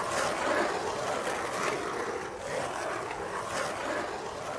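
Skateboard wheels rolling over cobblestones: a steady rolling rumble with repeated clicks as the wheels cross the gaps between the stones.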